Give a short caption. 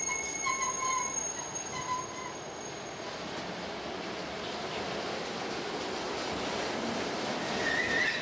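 Long freight train of car-carrier wagons rolling past.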